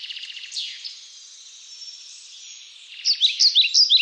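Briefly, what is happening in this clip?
A songbird singing.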